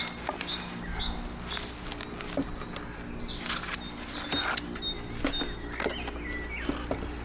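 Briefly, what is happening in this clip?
Small birds chirping repeatedly, short high notes scattered throughout. Under them, the rustle and a few light knocks of a cardboard box and a nylon bag being handled.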